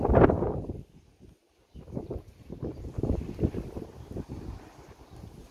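A gust of wind buffeting the microphone, then a run of short soft scrapes and rubs as fingers clean dirt off a small coin.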